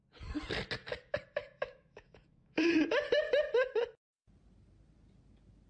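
A person laughing: a run of quick breathy snickers, about five a second, then a louder pulsing laugh that breaks off about three and a half seconds in, followed by a faint steady hiss.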